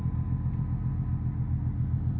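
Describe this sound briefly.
Car ferry under way, its engines a steady low rumble with a faint steady hum above it, heard from the open deck.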